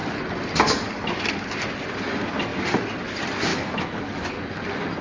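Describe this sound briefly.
Six-track liquid sachet packing machine running: a steady mechanical clatter with sharp clicks now and then, a few of them louder.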